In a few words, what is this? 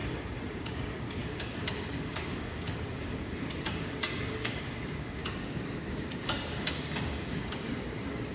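exercise machine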